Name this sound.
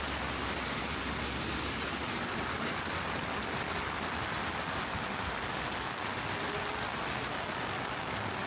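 rain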